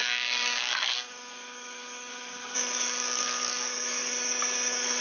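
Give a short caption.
Combination planer-thicknesser running with a steady hum as its cutter head planes boards and throws out wood chips.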